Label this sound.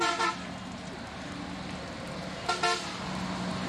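rickshaw horn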